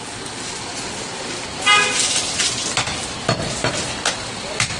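A heavy butcher's cleaver chopping goat meat on a wooden stump block, about five sharp chops in the second half. A short horn toot sounds about two seconds in.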